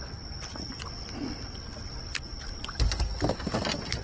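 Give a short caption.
Scattered sharp clicks and knocks of gear and fish being handled aboard a bass boat.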